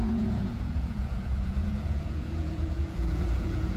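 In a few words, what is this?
car engine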